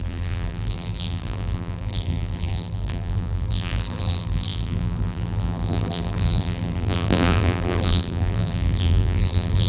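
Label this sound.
bird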